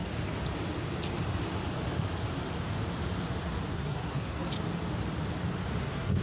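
Steady hiss of rain and wet pavement, with a couple of faint brief ticks and a low thump near the end.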